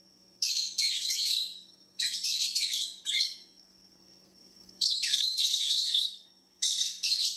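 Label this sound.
lovebird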